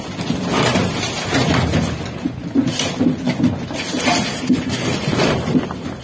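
Dry straw rustling and crackling in irregular bursts as a doe rabbit digs and shifts about in her nest box, building her nest before giving birth.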